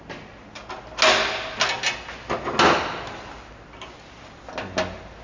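Metal clicks and clanks as brass flare fittings and copper tubing are handled and fitted together on a sheet-metal bench. Two louder clanks ring on briefly, one about half a second in and one about two and a half seconds in, with lighter clicks around them.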